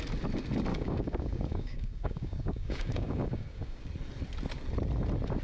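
Wind buffeting the microphone of a camera on a mountain bike descending a loose gravel trail, with tyres crunching over stones and frequent short knocks and rattles from the bike over bumps.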